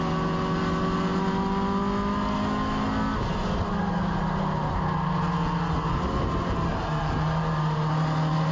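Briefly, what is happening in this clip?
A Strictly Stock Mini race car's four-cylinder engine, heard from inside the cockpit at racing speed.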